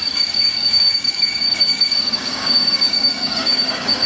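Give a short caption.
EU07 electric locomotive and Intercity passenger coaches rolling past at a slow approach speed.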